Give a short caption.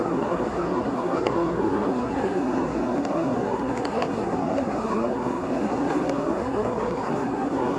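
Steady rush of flowing river water, an even noise that does not change.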